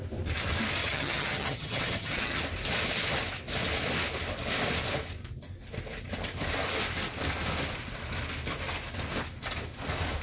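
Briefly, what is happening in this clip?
A few knocks and clatters of household handwork.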